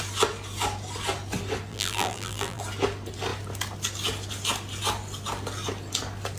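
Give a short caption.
A foam ice cake of freezer frost being bitten and chewed close to the microphone.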